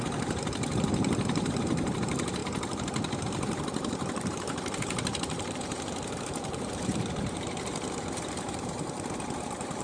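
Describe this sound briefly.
Small two-wheel hand tractor's single-cylinder diesel engine running steadily under load while its steel cage wheels drag a leveling board through the muddy rice paddy.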